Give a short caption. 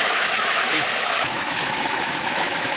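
Water gushing from a pipe into a large metal basin and colander of fish pieces, splashing as hands rub and wash the fish.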